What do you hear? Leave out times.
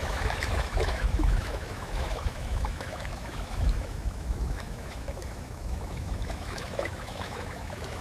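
Small waves lapping and splashing against the seawall rocks, with scattered small ticks and splashes over a wavering low rumble of wind on the microphone.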